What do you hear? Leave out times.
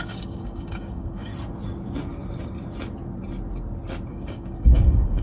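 Crunching and chewing of a crisp fried seaweed-wrapped noodle snack: many small sharp crunches.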